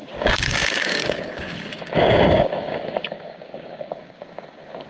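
Two bursts of water sloshing and splashing, about half a second in and about two and a half seconds in, picked up by a camera underwater, so they sound muffled and boomy. Faint small ticks run between them.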